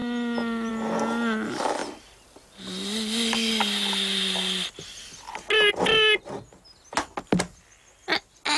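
A boy droning with his voice while he plays: two long, steady low drones of about two seconds each, then a few short, higher bursts.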